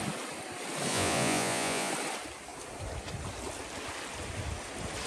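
Small lake waves washing onto a sandy shore, with wind buffeting the microphone; the wash swells about one and a half seconds in.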